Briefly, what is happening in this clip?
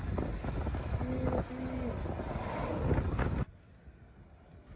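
Wind buffeting the microphone of a camera riding along on a moving road bike, a loud rumbling rush.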